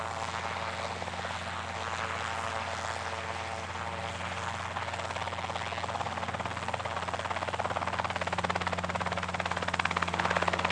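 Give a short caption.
Eurocopter EC130 helicopter running close by.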